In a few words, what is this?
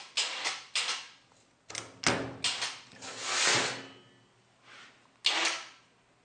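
electric hoist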